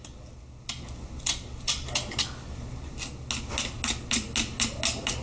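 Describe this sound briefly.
Knife heel clicking and scraping against a lamb foreshank bone while the membrane around it is cut for frenching.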